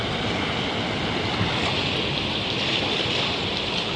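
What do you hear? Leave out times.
Ocean surf washing on a beach.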